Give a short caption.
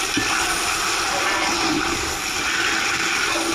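Meat sizzling steadily as it fries in fat in a cauldron, stirred with a metal slotted spoon, with scattered short clicks and scrapes.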